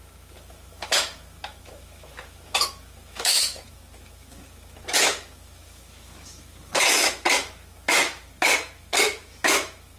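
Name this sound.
smacks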